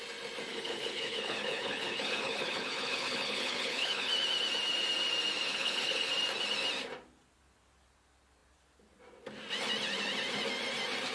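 Ryobi cordless drill with a spot weld drill bit cutting through a spot weld in rusted sheet-steel floor panel. One long steady run of about seven seconds, with a high squeal from the cutter starting partway through, then a pause and a second run near the end.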